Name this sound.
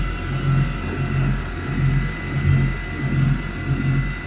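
tank turret motor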